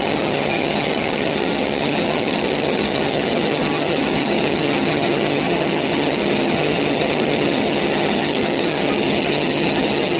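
Steady rushing of wind on the microphone mixed with sea surf washing over the rocky shore, growing slightly louder towards the end.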